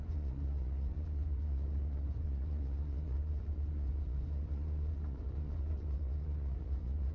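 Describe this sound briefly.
A tractor's diesel engine running steadily as the tractor drives, heard close from the hood, an even low drone that never breaks.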